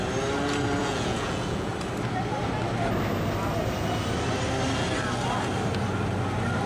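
A running engine's steady low drone, with indistinct voices calling over it.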